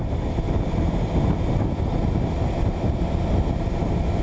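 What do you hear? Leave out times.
Suzuki Bandit 600's inline-four engine running under way at road speed.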